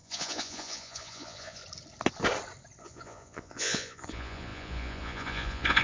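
Water splashing and sloshing as a man wades through a shallow, lily-pad-covered pond, with a few sharper splashes. About four and a half seconds in it gives way to wind buffeting the microphone.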